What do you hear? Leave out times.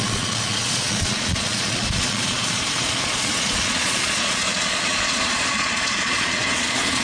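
N scale model freight train running past on its track.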